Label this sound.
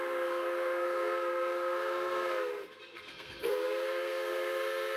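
steam locomotive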